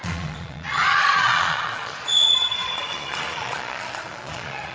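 Volleyball play in a gym with a hall echo: a ball struck with a thump, followed by shouting voices and a short high whistle.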